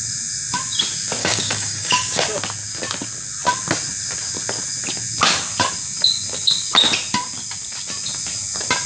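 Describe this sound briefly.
Badminton rackets striking a shuttlecock again and again in a fast doubles rally.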